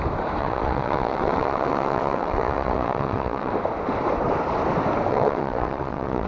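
Strong wind buffeting the microphone, a dense low rumble, over the steady wash of sea waves breaking against the rocks.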